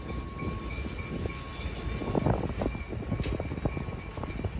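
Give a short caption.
Passenger coaches rolling past on the rails.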